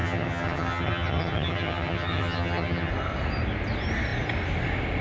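Steady outdoor background noise with a low rumble, and a few faint high bird chirps here and there.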